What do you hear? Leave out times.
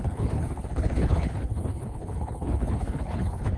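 Military helicopters flying low, their rotor blades chopping loudly.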